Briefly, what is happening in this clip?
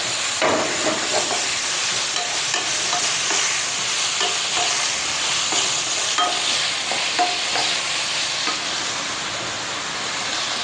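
Chicken and vegetables sizzling steadily in a hot nonstick wok while a wooden spatula stirs and tosses them, with scattered knocks and scrapes of the spatula against the pan.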